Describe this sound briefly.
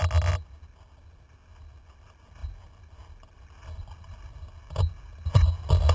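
Wind rumbling on the microphone of a camera mounted on a windsurf rig, over water rushing and splashing against the board. Sharp knocks come through at irregular moments.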